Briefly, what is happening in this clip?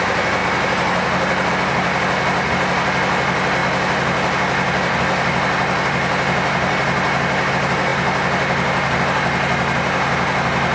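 Harley-Davidson Milwaukee-Eight 114 V-twin idling steadily through aftermarket Vance & Hines exhaust pipes.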